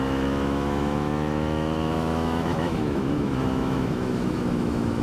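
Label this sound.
motorcycle engine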